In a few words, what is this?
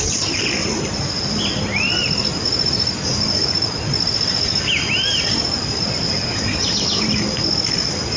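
birds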